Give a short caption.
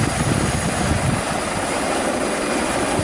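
Gusting wind noise on the microphone over a steady engine hum with a faint high whine, as heard filming from a helicopter over storm seas.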